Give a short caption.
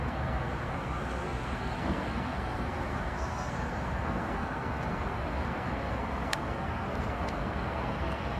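MaK 6400 diesel-electric locomotive running at a distance.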